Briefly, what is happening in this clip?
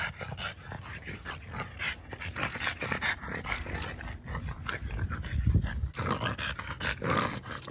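French bulldog puppies play-wrestling, with short irregular dog vocal sounds and scuffling.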